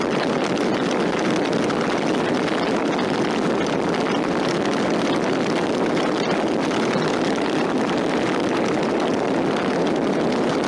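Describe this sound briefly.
Motorcycle cruising on the open road, heard from the rider's seat: a steady, even rush of wind over the microphone mixed with engine and road noise.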